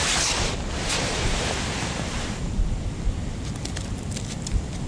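Wind rumbling on the microphone, with a short rustle just after the start and a few faint ticks in the second half.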